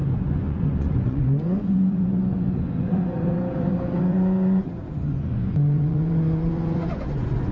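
Toyota Chaser's engine running under way as it is driven. The engine note holds steady, jumps or drops in pitch several times, and holds again between the changes.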